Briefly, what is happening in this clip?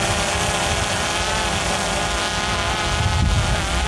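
Quadcopter drone's propellers buzzing as it climbs away under the load of a camera slung beneath it, the buzz fading steadily as it gains height.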